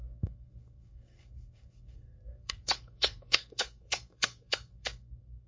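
A quick run of about nine sharp clicks, roughly three a second, following a few fainter ones.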